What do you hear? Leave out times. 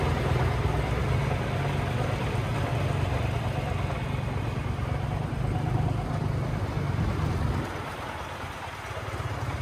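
The 24 hp single-cylinder diesel engine of a loaded three-wheeled công nông truck running as it drives, with tyre and road noise.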